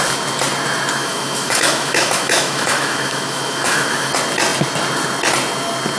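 Footsteps on dry leaf litter and twigs: scattered sharp crackles and snaps, irregular and sometimes in quick pairs.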